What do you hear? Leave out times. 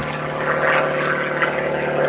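A steady engine drone.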